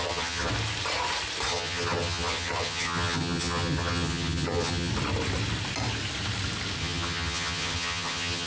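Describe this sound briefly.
A silicone spatula stirring and scraping a sizzling blended chili spice paste in a nonstick wok.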